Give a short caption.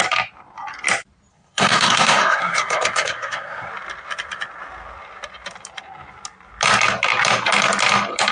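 Small balls rolling around a plastic marble-run spiral funnel and clattering as they drop through the centre hole onto the plastic base below.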